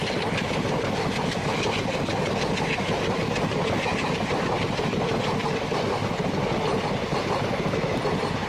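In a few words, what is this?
train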